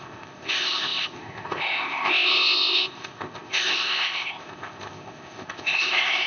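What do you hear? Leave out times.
Sheep bleating repeatedly.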